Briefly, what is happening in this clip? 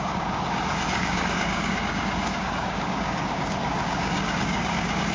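Diesel locomotives rumbling past a grade crossing.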